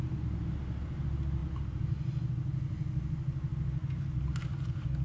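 Steady low mechanical hum, with a few faint light clicks about four and a half seconds in.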